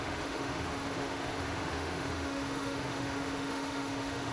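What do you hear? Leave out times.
Bridgeport vertical milling machine.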